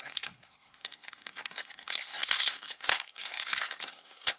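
Trading cards and a pack wrapper being handled: cards slid and flicked against each other and the wrapper crinkling, in a quick run of short rustles and scrapes, with one sharper tap about three seconds in.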